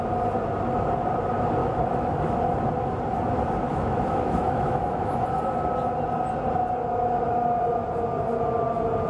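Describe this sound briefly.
Duewag B80D Stadtbahn light-rail car running, with a steady rumble of wheels on track under a whine that falls slowly in pitch as the car slows.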